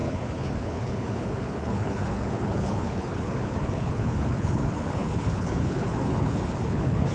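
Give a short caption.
Steady road traffic noise from a busy multi-lane highway, mixed with wind on the microphone.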